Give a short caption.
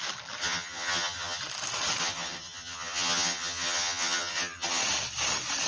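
Clear plastic packaging crinkling and rustling irregularly as kitchen utensils wrapped in it are handled and laid down.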